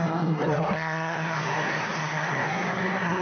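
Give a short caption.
A pack of mini stock race cars with four-cylinder engines racing past at high revs, several engines running at once and shifting in pitch as they go by.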